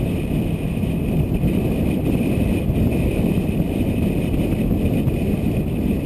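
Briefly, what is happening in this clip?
A car driving along a road, heard as a steady rush of road and wind noise.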